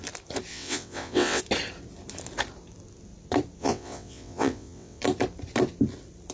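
Red slime being squeezed, stretched and folded by hand on a tabletop, giving irregular sticky clicks and pops.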